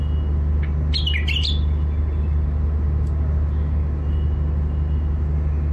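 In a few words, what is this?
bulbul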